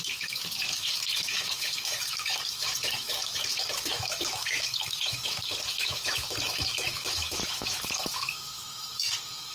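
Water pouring from a glass bottle into a large aluminium pot of sugar, a steady splashing trickle that stops about eight and a half seconds in: a litre of water going onto two kilos of sugar for syrup. A single sharp click follows near the end.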